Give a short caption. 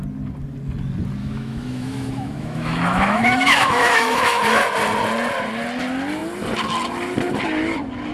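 Drift cars sliding through corners: engines revving up and down hard, with three long stretches of loud tyre squeal as the rear tyres break loose and smoke.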